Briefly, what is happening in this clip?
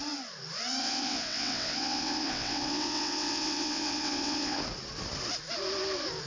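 Brushless motors and propellers of an FPV racing quadcopter, heard through its onboard camera, whining and swooping up and down in pitch with constant throttle changes, over a steady high-pitched whine.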